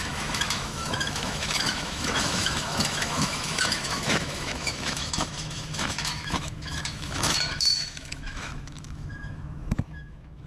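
Footsteps and handling noises: irregular crunching, clinks and knocks over a faint steady low hum, with a louder clatter about seven seconds in and a single sharp knock about nine and a half seconds in.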